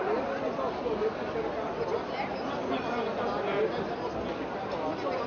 Av. Paulista - Cerqueira César, São Paulo - SP, 01310-928, Brasil - praça de alimentação - Shopping Center 3
#food #people #alimentacao #sp #saopaulo #brazil #br #consolacao #avenida #paulista #voices